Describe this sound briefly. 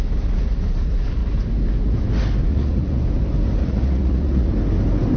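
Jet airliner cabin noise during the landing rollout: a steady, loud, low rumble of engines and wheels on the runway.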